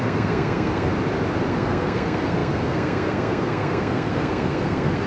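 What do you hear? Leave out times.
Ocean surf breaking along a beach: a steady, unbroken wash of waves.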